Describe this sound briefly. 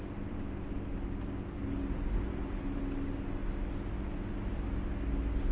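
A steady mechanical hum: several low, even tones held over a hiss.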